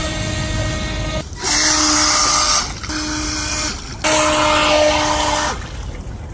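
Steady whine of the small electric motor of a motorized duck decoy driving across the water, over a hiss of water. It is cut short and resumes at a slightly different pitch several times.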